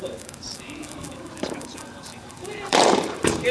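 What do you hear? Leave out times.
A padel rally: the ball is hit with solid padel rackets and bounces on the court, making six sharp pops at uneven gaps.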